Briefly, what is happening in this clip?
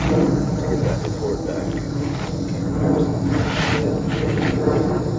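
Asphalt roof shingles being handled, slid and laid into place.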